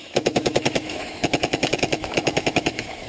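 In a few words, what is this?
paintball marker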